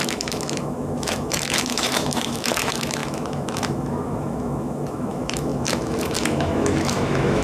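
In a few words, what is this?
plastic bag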